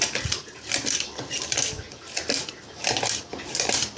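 Metal wire whisk clicking and scraping against a bowl as it stirs flour into ghee, in quick repeated strokes of about three clicks a second.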